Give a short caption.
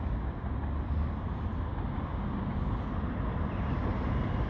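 Steady outdoor background noise: a low, uneven rumble of wind on the microphone over a hiss of distant traffic, with no train passing close by.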